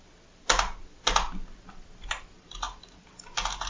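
Computer keyboard keys being pressed: separate, irregularly spaced keystrokes, with a quick run of several near the end.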